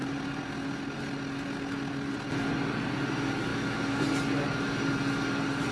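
Steady mechanical hum with a constant drone, stepping up a little in level about two seconds in.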